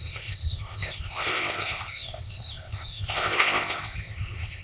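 Creek water splashing twice as large woven baskets are dipped and dragged through it, with a small bird chirping repeatedly, a few short falling chirps a second. A steady low rumble lies underneath.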